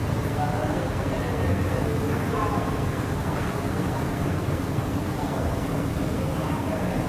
"Terrace one hour after sunset last April’s day walking around with radio in the time of COVID19" Soundscape with radiowalk
Chapter CLXX of Ascolto il tuo cuore, città. I listen to your heart, city
Friday, April 30th, 2021. Fixed position on an internal terrace at San Salvario district Turin, one year and fifty-one days after emergency disposition due to the epidemic of COVID19. I walked all-around at the beginning with my old National Panasonic transistor radio, scanning MW from top (16x100) to down (5.3x100) frequencies.
One year after a similar recording on the same date in 2020 (61-Terrace at sunset last April day).
Start at 9:25 p.m. end at 9:58 p.m. duration of recording 33'33'', sunset time at 8:32 p.m.